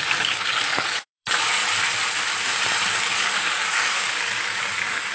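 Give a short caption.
Marinated chicken pieces sizzling in hot mustard oil and ghee in a pan: a steady frying hiss, with a few faint clicks of the spatula turning the pieces.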